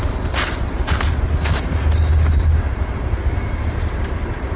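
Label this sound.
footsteps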